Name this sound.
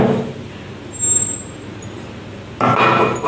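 steel bowl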